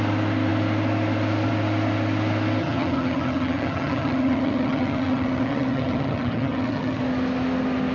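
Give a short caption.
Continuous flight auger piling rig's diesel engine running steadily, a loud droning hum.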